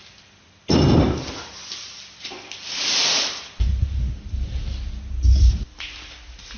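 A loud knock about a second in, then a short scraping hiss, then a couple of seconds of low rumbling handling noise with bumps as the camera is picked up and carried.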